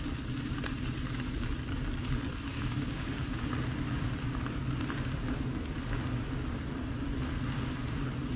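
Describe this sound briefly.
Bicycle being ridden along a crushed-limestone trail: steady rolling noise from the tyres on the gravel surface.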